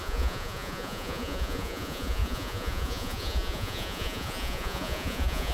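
Low, uneven rumble of wind buffeting a phone microphone outdoors, over a steady hiss of woodland ambience, with a few faint short high chirps in the second half.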